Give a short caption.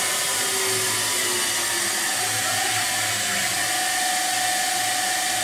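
Tormach 15L Slant-PRO CNC lathe running, its roughing tool turning white plastic stock as a steady whirring machine noise.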